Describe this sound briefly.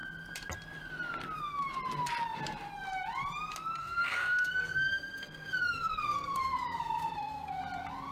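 Emergency vehicle siren wailing.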